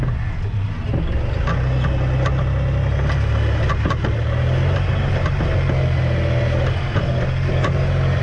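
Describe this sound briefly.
Kubota compact tractor's diesel engine running steadily while the tractor is driven, heard close from the operator's seat, with frequent short knocks and rattles throughout.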